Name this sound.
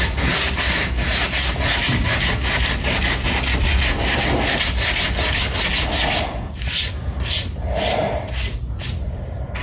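sanding block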